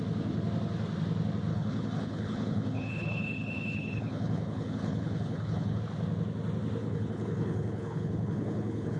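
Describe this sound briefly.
A boat's engine running steadily under a broad rushing hiss of wind and water.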